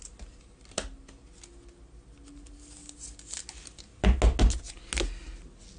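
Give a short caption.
A trading card being slid into a clear plastic sleeve and rigid toploader.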